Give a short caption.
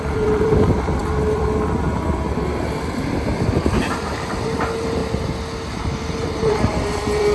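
Volvo EW210D wheeled excavator driving on its rubber tyres.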